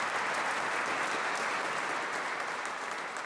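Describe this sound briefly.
Audience applause: a few scattered claps.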